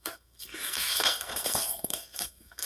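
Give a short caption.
A picture book's paper page being turned.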